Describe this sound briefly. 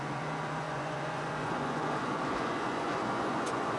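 Car engine and tyre and wind noise heard from inside the cabin while the car is driven around a race circuit.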